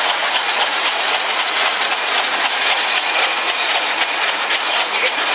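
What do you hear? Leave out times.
Automatic barbed wire making machine running, twisting barbs onto the line wire: a steady mechanical clatter of rapid, regular clicks.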